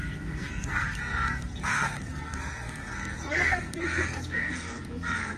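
Crows cawing: a series of short, harsh caws about half a second apart.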